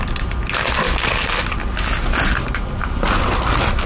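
Plastic candy bags crinkling and rustling as they are handled, in a run of irregular crackles.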